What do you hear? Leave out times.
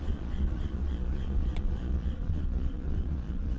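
Helicopter engine and rotor running, heard from inside the cabin as a loud, dense low rumble.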